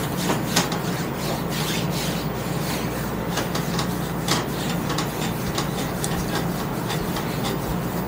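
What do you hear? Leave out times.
Hands kneading and rubbing a bare thigh slick with massage cream.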